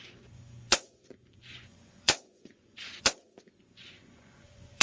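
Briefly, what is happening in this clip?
Shots from a Ruger 77/17 bolt-action rifle in .17 HMR.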